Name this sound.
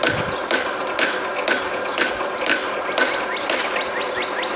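anvil hammering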